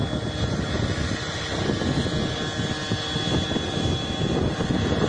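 Wind buffeting the microphone on a windy day: a loud, continuous rumbling roar that swells and dips with the gusts.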